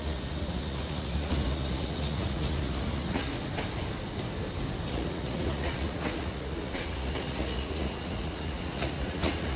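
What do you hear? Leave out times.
Passenger train wheels rolling over curved station pointwork: a continuous rumble with sharp clicks as the wheels cross rail joints and crossings.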